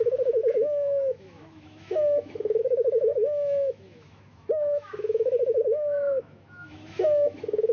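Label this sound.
dove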